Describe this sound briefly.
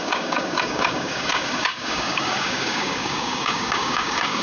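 Large kitchen knife slicing a red onion on a wooden cutting board.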